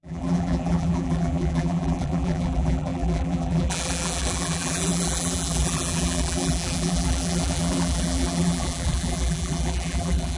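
1965 Chevy C10's V8 idling steadily. About three and a half seconds in, a hiss of escaping air starts and runs on as the AccuAir air-ride system vents its air bags and lowers the truck.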